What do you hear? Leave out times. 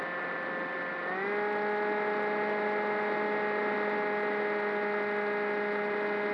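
HobbyKing Bixler RC glider's brushless electric motor and pusher propeller, heard on board, whining at part throttle.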